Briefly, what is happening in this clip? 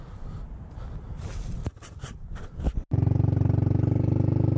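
Wind rumbling on the microphone while walking over dry leaf litter, with faint scattered footstep crunches.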